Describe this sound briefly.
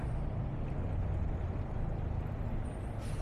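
Road traffic on a busy city street: vehicles passing steadily.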